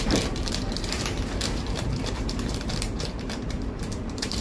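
Small foil-lined Maggi Masala seasoning sachet crinkling as it is squeezed and shaken to tip the spice powder out, a dense run of fine crackles.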